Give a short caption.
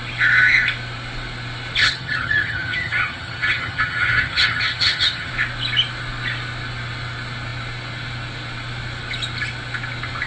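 Budgerigar chattering in quick chirps and squawks.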